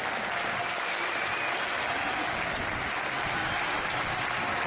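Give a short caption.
Football stadium crowd applauding, a dense steady clapping with a few voices over it.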